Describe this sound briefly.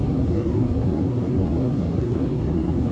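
Steady cabin noise aboard an Embraer 145 regional jet on its descent: an even, low rush of engine and airflow noise that does not change.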